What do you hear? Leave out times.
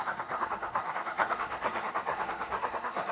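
LSWR S15 No. 506, a two-cylinder 4-6-0 steam locomotive, working a train under steam, its rapid exhaust beats growing steadily louder as it draws near.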